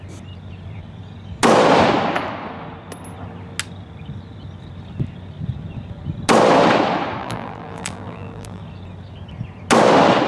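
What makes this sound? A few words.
rifle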